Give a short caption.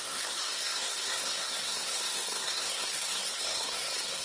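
Milwaukee cordless drill running steadily under load as it turns the screw of a scissor stand, jacking a quad bike up off the ground.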